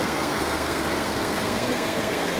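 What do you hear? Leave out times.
Steady rushing and splashing water from a pond aerator, with a faint steady hum underneath.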